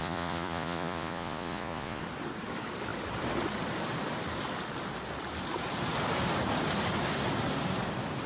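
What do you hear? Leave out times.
Ocean surf: waves breaking and washing in.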